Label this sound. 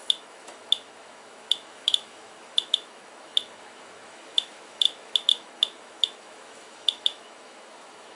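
Geiger counter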